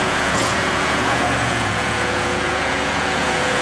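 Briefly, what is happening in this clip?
Case 420 skid-steer loader's diesel engine running, its pitch shifting now and then.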